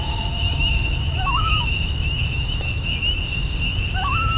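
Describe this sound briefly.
Crickets chirring steadily over a low rumble of running water.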